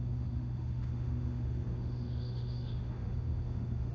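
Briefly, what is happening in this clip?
Steady low outdoor rumble.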